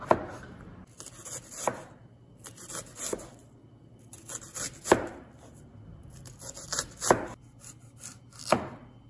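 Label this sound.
chopping and frying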